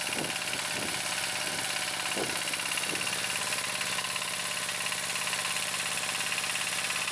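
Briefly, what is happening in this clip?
ZUBR 12 hp walk-behind tractor's single-cylinder diesel engine running steadily under load while driving its rotary tiller through the soil.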